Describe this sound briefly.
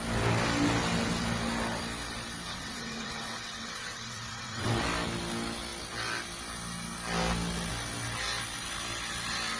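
500 W pulsed laser cleaner ablating a layer of yellow paint about 50–75 μm thick off a perforated steel table, with a steady, dense hiss and a strong high-pitched sizzle that swells a little now and then as the beam sweeps.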